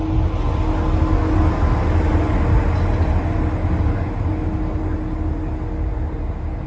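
Network Rail electrification train passing close by at slow speed: a steady low rumble of wheels on rail with a constant droning hum, easing off slightly near the end.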